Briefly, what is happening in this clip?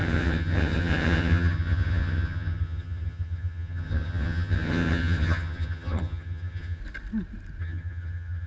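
ATV engine running under way, its pitch wavering up and down, with wind rumble on the microphone.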